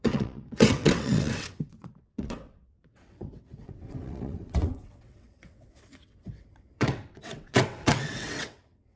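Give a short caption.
Cordless drill spinning out seat-rail bolts in four short runs, with knocks and thunks as the car seat is shifted and lifted out.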